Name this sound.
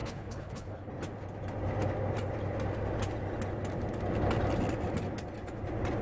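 diesel locomotive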